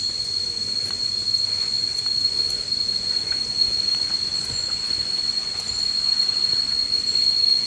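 Insects droning in the forest: one steady, high-pitched buzzing tone that holds without a break.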